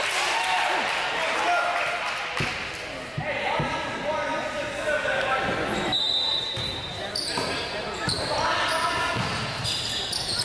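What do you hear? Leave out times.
Basketball game in an echoing gym: players and spectators shouting and calling out over one another, with a basketball bouncing on the hardwood court and a few short, high squeaks.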